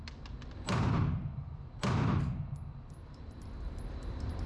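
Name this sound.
pistol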